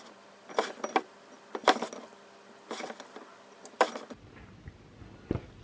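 Hands stretching and folding sourdough in a ceramic bowl: about five sharp clinks and knocks against the bowl, roughly one a second, then a dull thump near the end as the bowl is covered with a tea towel.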